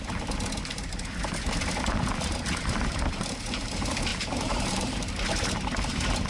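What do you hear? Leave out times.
Jeep Wrangler engine running steadily at low speed as it drives a muddy forest track, with the tyres splashing through mud and many irregular knocks and rattles over the rough ground.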